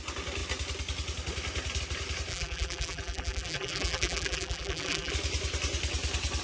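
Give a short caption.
Engine of a stone-grinding machine running steadily, a fast even low thrum.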